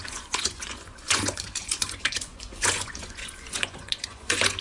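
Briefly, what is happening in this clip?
Clear slime packed with white foam beads being squeezed and pressed by hand: wet squelching with many small irregular clicks and pops.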